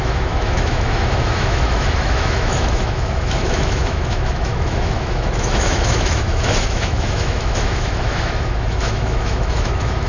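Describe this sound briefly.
Scania N250UD double-decker bus running: a steady diesel engine drone and vehicle noise.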